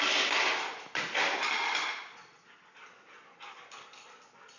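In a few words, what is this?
dog pawing lid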